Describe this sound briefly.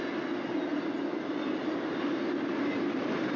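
BNSF intermodal freight train rolling past.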